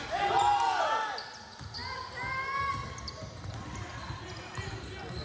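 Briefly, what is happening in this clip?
Basketball dribbled on a hardwood gym floor during a pickup game, with players shouting and calling to each other, all echoing in a large hall.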